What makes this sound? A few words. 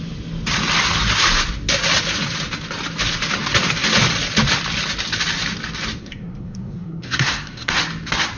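aluminium foil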